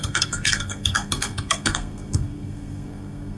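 Computer keyboard typing: a quick run of about a dozen light keystrokes that stops a little under two and a half seconds in.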